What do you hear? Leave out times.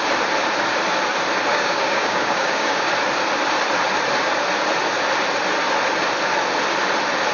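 Steady, loud rushing noise of water, with no voices.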